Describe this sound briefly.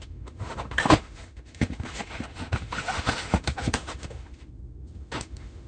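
Trading-card packaging being torn open and handled: a cardboard hanger box and its foil card packs crinkling and ripping in nitrile-gloved hands.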